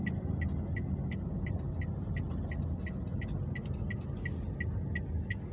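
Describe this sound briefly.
Steady low road and engine rumble heard inside a moving car's cabin.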